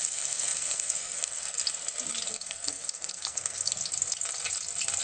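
Besan-battered eggplant slices frying in hot oil in a kadhai: a steady sizzle dotted with many sharp crackles and pops.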